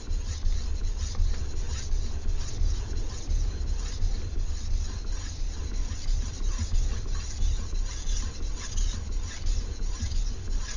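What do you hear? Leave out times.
Chef knife blade scraping back and forth across a whetstone in full sharpening strokes, an even, rasping run of strokes that keeps going throughout.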